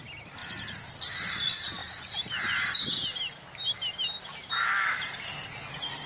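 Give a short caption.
Seabird colony calling.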